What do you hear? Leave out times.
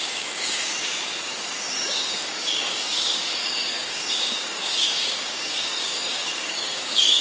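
Outdoor ambience in vegetation.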